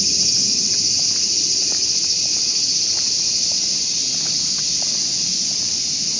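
A dense, loud insect chorus: a steady high-pitched drone with no break, with a few faint light ticks underneath.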